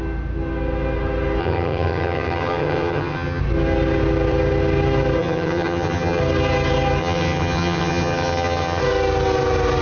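Union Pacific diesel locomotive's multi-chime air horn sounding several long blasts with brief breaks between them, over the low rumble of the approaching train, which grows louder. The horn's pitch falls slightly near the end as the lead locomotive passes.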